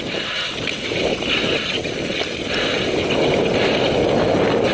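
Wind buffeting a helmet-mounted camera's microphone over mountain bike tyres rolling on a dirt singletrack, growing louder about three seconds in.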